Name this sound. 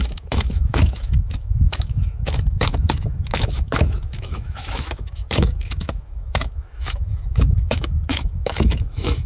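knocks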